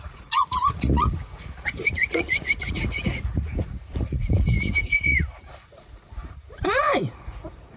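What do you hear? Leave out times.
Young mini Bernedoodle puppies whining and yipping.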